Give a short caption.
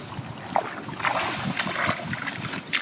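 Shallow muddy water sloshing and splashing in irregular bursts as hands grope through it and feet wade, with many small wet splatters.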